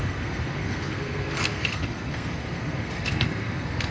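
Steady low background rumble with a few faint clicks of a screwdriver tester's tip against the laptop's metal hinge bracket, about one and a half seconds in, around three seconds in and near the end.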